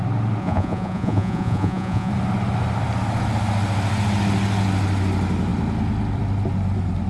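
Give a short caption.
Dodge Ram SRT-10's 8.3-litre Viper V10 engine running as the truck is driven around.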